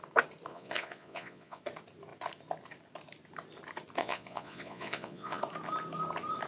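Soaked white Purbasari bar soap and thick lather squelching as hands squeeze and knead it in a basin: irregular wet squishes, crackles and small pops. A faint run of short chirping tones sits behind it for a second or so past the middle.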